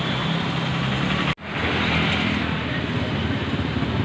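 Street traffic: passing motor vehicles and motorbikes running steadily, with a brief sudden cut-out of the sound about one and a half seconds in.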